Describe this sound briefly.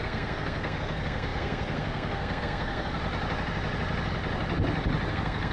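Motorcycle engine running at steady low revs.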